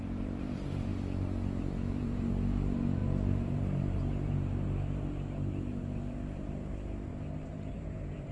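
A motor engine's low drone, swelling to its loudest about three seconds in and then slowly fading, as of something passing by.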